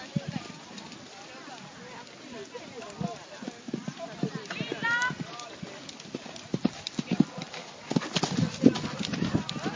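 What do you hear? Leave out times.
Hoofbeats of a horse cantering over a sand arena, as irregular dull knocks, with people talking.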